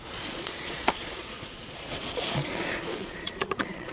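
A 17 mm wrench tightening a motorcycle's oil drain plug back in after draining the oil: sharp clicks, one about a second in and a quick cluster near the end, over faint handling noise.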